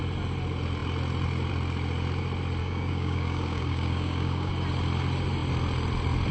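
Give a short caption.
Massey Ferguson 4WD tractor's diesel engine running steadily under load while pulling a rotary tiller through wet mud.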